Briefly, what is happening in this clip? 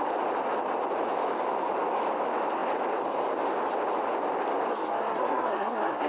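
Train running on rails at a steady pace: a continuous, even running noise that holds the same level throughout.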